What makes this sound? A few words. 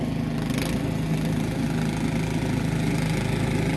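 engine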